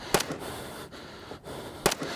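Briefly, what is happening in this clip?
A deep boom fading out.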